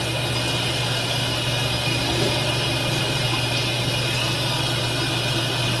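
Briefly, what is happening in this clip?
Fan running steadily: a constant low hum under an even hiss.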